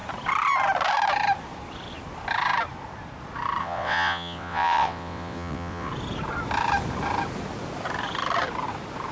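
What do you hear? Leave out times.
A flock of geese honking.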